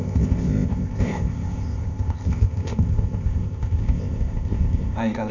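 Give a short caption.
VW Gol's engine heard from inside the cabin as the car pulls away and is driven, its revs rising and falling several times.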